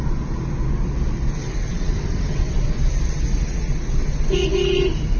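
Steady low engine and tyre rumble heard from inside a car's cabin on a wet mountain road, with two short car-horn beeps close together about four and a half seconds in.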